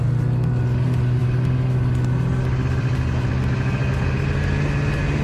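Snowmobile engine running at a steady, even note while under way across the snow.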